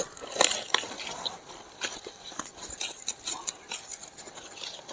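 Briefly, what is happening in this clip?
Fresh banana leaves rustling and crinkling as they are handled and bent around a stick, with irregular sharp crackles.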